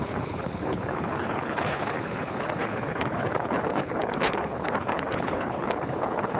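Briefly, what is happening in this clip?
A motorcycle riding along a street.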